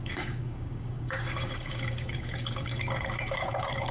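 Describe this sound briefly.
A few short sharp clicks from a Coravin wine preserver.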